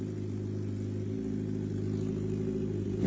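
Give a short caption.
Kawasaki H2's supercharged inline-four idling through an aftermarket slip-on silencer held onto the open link pipe.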